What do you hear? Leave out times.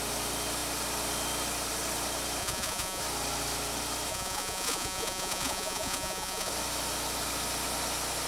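Portable band sawmill running: its small gasoline engine holds a steady speed while the band blade saws lengthwise through a log.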